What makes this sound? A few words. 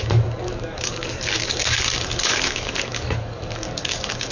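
foil wrapper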